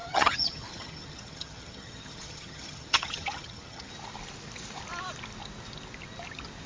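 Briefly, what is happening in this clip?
Wet, irregular squelches and splashes of a large fish being gutted and handled by hand, with scattered sharp knife clicks on a wooden chopping board.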